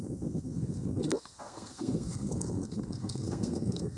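Wind buffeting the microphone: a low, uneven rumble that drops away for about half a second near the middle, then returns, with a single sharp click just before the drop.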